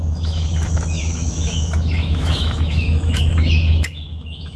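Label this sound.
bird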